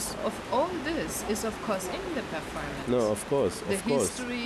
GoDown Art Centre, South B, Nairobi, Kenya - What culture are we talking about...?
… I had been starting the recording somewhere in the middle of talking to Jimmy, so here Jimmy describes Ato’s performance in more detail…